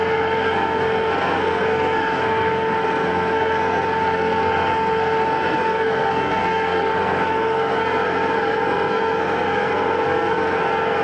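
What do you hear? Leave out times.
Boatyard travel lift's engine and hydraulic pump running steadily with a constant high whine over a low hum, holding a cabin cruiser in its slings for haul-out.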